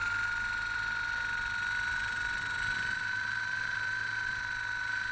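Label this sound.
model aircraft motor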